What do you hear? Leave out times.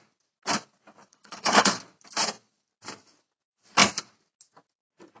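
Hand tin snips cutting thin sheet steel.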